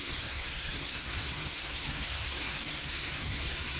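Diced potatoes and sweet potatoes sizzling steadily as they fry on a Camp Chef flat-top griddle, a fine crackling hiss with a steady low hum underneath.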